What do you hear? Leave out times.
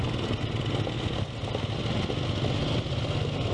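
ATV (four-wheeler) engine running steadily while riding along a gravel and dirt trail, heard on board the machine.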